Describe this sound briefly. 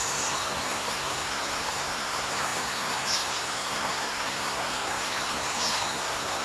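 Steady rain falling, an even hiss.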